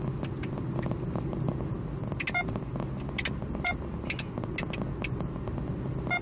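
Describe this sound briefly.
Steady low drone of a car's engine and tyres heard from inside the moving car.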